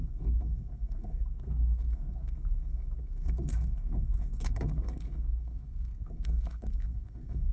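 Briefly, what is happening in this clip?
Wind buffeting an action camera's microphone on a kayak on open water, a steady low rumble, with scattered small knocks and taps on the boat.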